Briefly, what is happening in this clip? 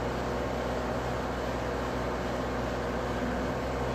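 PMC AP-2 spray-foam gun spraying closed-cell soy foam insulation: a loud, steady rushing hiss, with a steady mechanical hum beneath.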